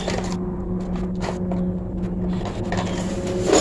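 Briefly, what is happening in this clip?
Steady low electrical hum with a few faint, scattered clicks and knocks.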